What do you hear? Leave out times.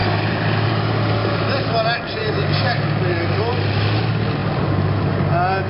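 BMP-1 infantry fighting vehicle's diesel engine running with a steady low drone as it drives through the mud.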